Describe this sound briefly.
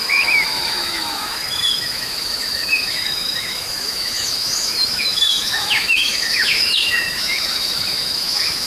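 A continuous high-pitched insect trill, with many short chirps and calls from other animals scattered over it.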